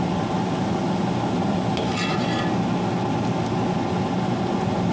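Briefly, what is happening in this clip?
A steady mechanical hum under several light metallic clinks of a utensil against a cooking pot.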